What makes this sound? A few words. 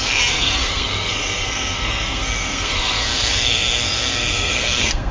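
electric buzz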